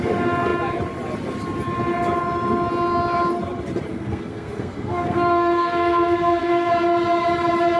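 Indian Railways train horn sounding two long steady blasts of about three and a half seconds each, as the train runs through a station without stopping, over the steady running noise of the moving train.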